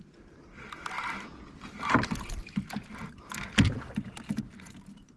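Irregular knocks and splashy water noise as a hooked fish is played and brought up beside a small fishing kayak, with handling bumps against the boat; the loudest knocks come about two seconds in and again near four seconds.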